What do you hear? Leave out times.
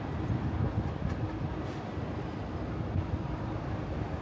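Hong Kong double-decker electric tram running along its rails, heard from the upper deck: a steady rumble and rattle with wind on the microphone.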